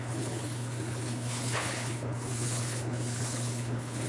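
A hand rubbing back and forth across a replacement steel car door skin, feeling the panel for a dent near the door handle. It makes a steady hiss with brief breaks between strokes about once a second, over a low steady hum.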